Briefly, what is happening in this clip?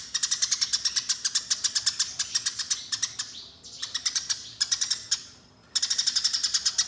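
Eurasian tree sparrow giving its agitated 'fighting' chatter.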